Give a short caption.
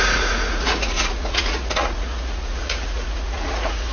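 Light rustling, rubbing and small knocks of fireworks packaging being handled: cardboard and plastic items picked up, turned over and set down.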